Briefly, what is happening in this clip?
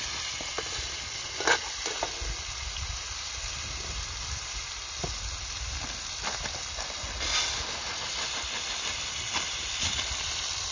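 Food sizzling as it fries in a pan, a steady hiss broken by irregular sharp clicks and taps from stirring.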